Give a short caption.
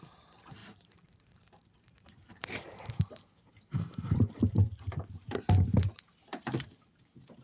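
Fishing net being hauled into a wooden boat: irregular knocks, thumps and rustling as the wet mesh and its floats land on the pile and strike the hull. They come in several clusters.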